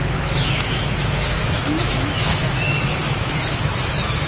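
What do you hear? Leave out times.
Steady low rumble with a few faint, short high-pitched chirping animal calls and occasional light clicks.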